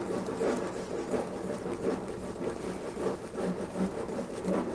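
Wire balloon whisk stirring cake batter in a glass bowl: repeated scraping and rattling of the wires against the glass in uneven strokes. The whipped egg whites are being mixed into the yolk batter.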